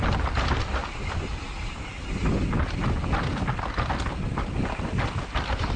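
Bicycle rattling and clattering down a rough dirt trail, its wheels knocking over timber-edged steps, with tyre noise on dirt and a steady wind rumble on the microphone.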